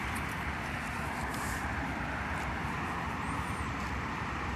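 Steady street traffic rumble at a road intersection, an even outdoor noise without distinct events.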